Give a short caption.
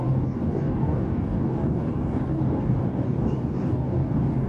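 Steady jet cabin drone heard inside a Boeing 737 MAX airliner in flight: the CFM LEAP-1B turbofan engines' low hum under the rush of air past the fuselage, holding an even level throughout.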